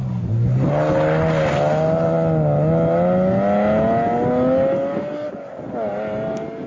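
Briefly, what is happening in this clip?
BMW 3 Series (E36) rally car at full stage pace.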